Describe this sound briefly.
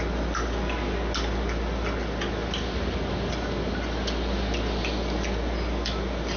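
Close-up eating sounds of a person chewing crispy fried chicken wings and tearing meat from the bone: irregular small clicks, crunches and wet mouth sounds, over a steady low hum.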